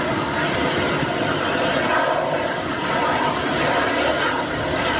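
Airbus A319 airliner's jet engines running at low taxi power as it rolls past, a steady jet noise with no change in pitch.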